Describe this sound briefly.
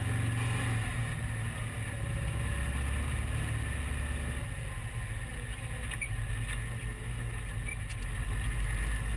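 Dune buggy's 1835 cc air-cooled VW flat-four engine running under way, its note shifting up and down several times as the throttle changes.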